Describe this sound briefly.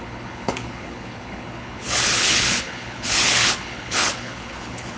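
Aerosol cooking spray can spraying onto a parchment-lined baking pan in six short hissing bursts.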